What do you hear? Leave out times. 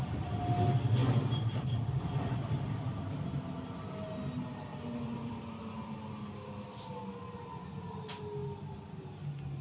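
Tram running, heard from inside the car.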